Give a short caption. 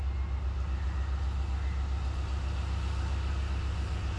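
ZCU-30 diesel locomotive No. 6352 approaching slowly with its coaches, its engine giving a steady, deep rumble that grows slowly louder as it draws near.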